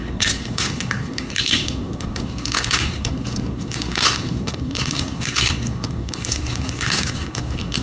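Crisp romaine lettuce leaves being torn apart by hand: a string of short ripping sounds at uneven intervals, starting a little under half a second in.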